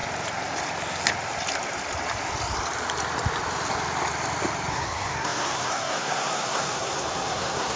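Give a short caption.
Shallow stream rushing and splashing over rocks, a steady noisy flow.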